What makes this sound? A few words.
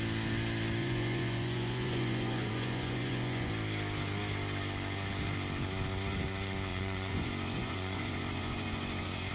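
ice auger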